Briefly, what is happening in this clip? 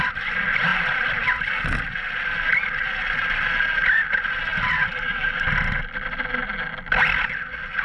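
Arrma Kraton V3 RC truck driving hard on a 6S battery, heard from on board: a steady high whine from the brushless motor and drivetrain, gliding up and down as the throttle changes, over a constant rushing of tyre and road noise.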